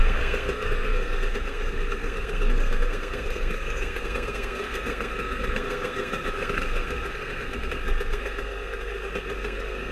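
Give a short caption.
Onboard sound of a dirt bike engine running along a trail, its pitch rising and falling with the throttle.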